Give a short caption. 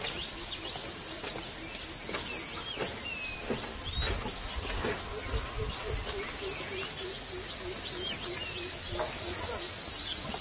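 Outdoor ambience dominated by a steady high-pitched insect drone.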